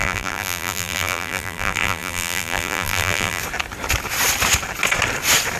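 Dry fallen leaves and twigs crackling and snapping on a paved trail as someone moves over them, heard as irregular sharp clicks and rustles over a light hiss, with a quick cluster of crackles about five seconds in.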